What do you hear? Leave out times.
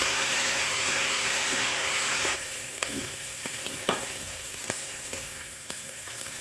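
Shrimp heads, chicken bones, ginger and garlic sizzling in hot oil in a nonstick frying pan as they are stir-fried with a silicone spatula until fragrant, the first stage of a shrimp-and-chicken stock.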